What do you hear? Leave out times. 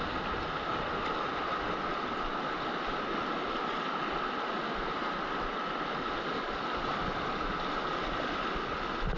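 Fast, shallow creek water rushing over rocks, a steady noise heard through a head-mounted action camera's microphone.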